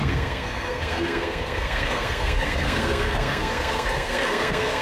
velbert, langenberg, hauptstrasse, abwasserkanal
wasserabfluss unter kanaldeckel, direktmikophonierung mono
project: :resonanzen - neanderland soundmap nrw: social ambiences/ listen to the people - in & outdoor nearfield recordings